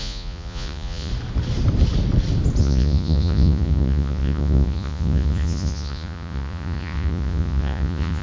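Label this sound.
bird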